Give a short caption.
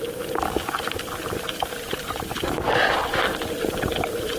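Muffled underwater noise through a camera's microphone: water swishing and gurgling against the camera in several louder surges over a steady low hum.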